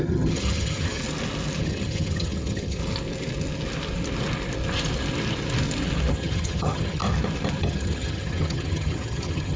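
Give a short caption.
Eggplant omelette (tortang talong) frying in oil in a pan: a steady sizzle.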